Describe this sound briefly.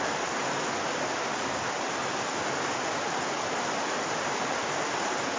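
Heavy rain pouring down steadily, splashing onto pond water and foliage: an even, dense hiss.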